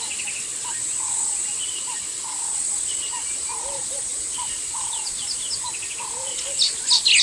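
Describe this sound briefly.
Bush ambience: a steady high-pitched insect drone.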